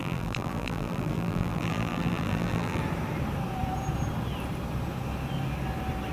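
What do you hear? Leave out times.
Steady low engine hum over a background rush.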